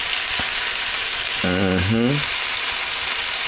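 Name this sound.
frying steak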